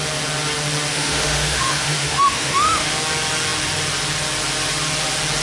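Large quadcopter hovering: four Emax MT3515 brushless motors turning 15-inch propellers, giving a steady drone of several held tones over an even hiss of rotor wash.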